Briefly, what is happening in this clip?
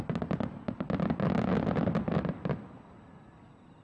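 Aerial firework shell bursting with one loud sudden boom that fades away slowly. A single sharp crack follows.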